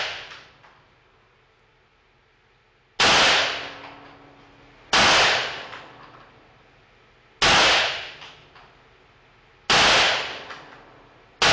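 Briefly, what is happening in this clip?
Sig Sauer P226 X-Six pistol firing sixteen aimed single shots, each with a short ringing tail.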